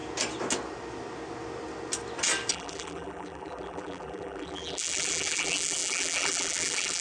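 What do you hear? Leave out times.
Stick (arc) welder burning an electrode on steel.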